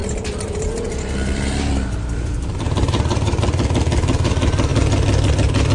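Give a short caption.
Racing powerboat engines running at speed as the boats pass close by.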